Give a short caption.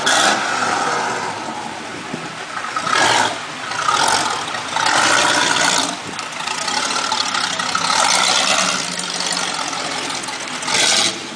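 1980 Camaro Z28's 305 V8 running loud through open headers with no mufflers, driven and revved, the sound dropping back sharply several times between pulls.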